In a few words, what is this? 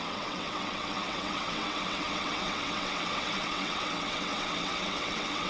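lathe drilling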